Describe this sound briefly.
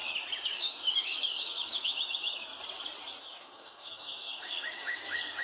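Small birds singing and chirping in quick, high notes over a faint hiss.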